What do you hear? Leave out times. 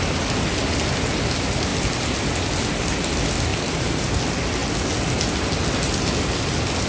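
Heavy rain falling on wet paving: a steady, even hiss.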